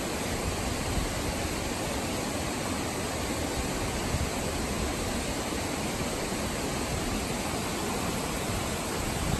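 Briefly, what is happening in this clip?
Waterfall: white water pouring over rocks in a loud, steady, unbroken rush.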